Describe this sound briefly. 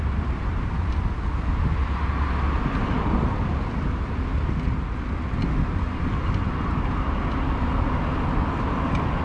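Wind rumbling on the microphone of a moving bicycle, over steady city road traffic.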